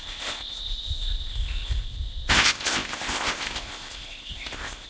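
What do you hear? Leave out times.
Footsteps and rustling through leafy undergrowth.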